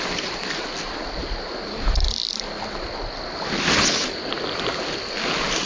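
Insects trilling: a steady high-pitched tone throughout, with a louder pulsed trill about one and a half seconds in. A brief swish about three and a half seconds in, as the fly line is handled.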